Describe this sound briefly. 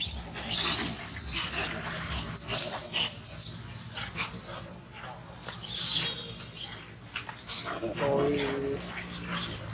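Macaques screaming.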